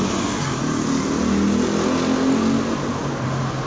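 Street traffic ambience: a steady hum of car traffic.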